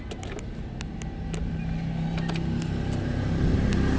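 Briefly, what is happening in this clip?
A motor vehicle's engine going past.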